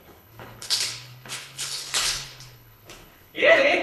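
A few short hissing sounds, then about three and a half seconds in a man's voice calls out loudly without words as a ring juggling run ends.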